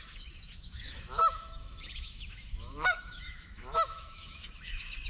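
A goose honking repeatedly, about five short calls roughly a second and a half apart, while small songbirds chirp high and continually in the background.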